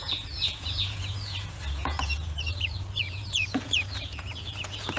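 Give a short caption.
Newly hatched ducklings peeping: quick runs of short, high, downward chirps that come and go, with a few soft knocks from handling.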